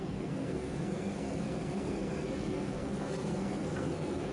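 Steady low roar of a commercial kitchen's extraction hood fan and gas burner under a large pot of frying onions.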